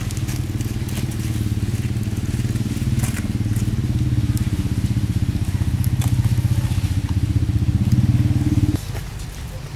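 A motor engine running steadily with a low hum, growing louder and then cutting off abruptly near the end, with faint crackles scattered over it.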